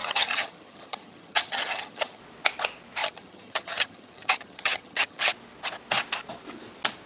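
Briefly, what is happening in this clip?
Cheap plastic puzzle cubes clicking and clattering as hands handle them and set them down on a wooden table.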